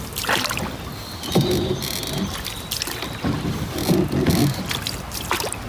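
Wooden canoe paddle taking slow forward strokes: faint water swishes as the blade enters and pulls, about one stroke a second, with a few light knocks.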